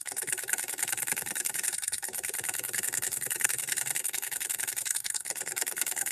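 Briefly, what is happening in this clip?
Hand-built model hit-and-miss solenoid engine running, a rapid, steady clicking from its solenoid and mechanism. It is running on a bench supply turned down below half its rated voltage and still keeps going.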